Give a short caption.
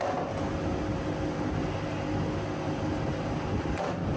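Machinery running with a steady hum.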